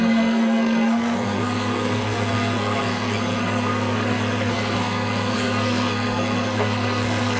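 Pentair 1.5 hp, 220 V spa pump running steadily on a variable speed controller while being slowed from about 3320 to 3000 RPM, its hum easing slightly about a second in.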